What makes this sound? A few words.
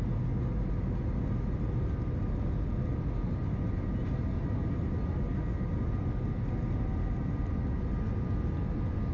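jet engine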